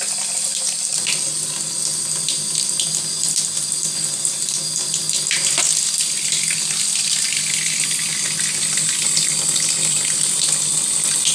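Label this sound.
running water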